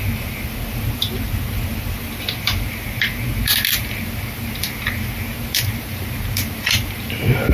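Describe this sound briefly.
Scattered sharp plastic clicks and snaps as a Renault key card's shell is pried apart with a thin blade.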